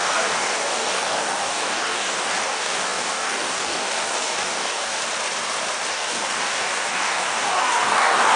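Steady hiss of outdoor background noise, swelling over the last second or so as a car approaches.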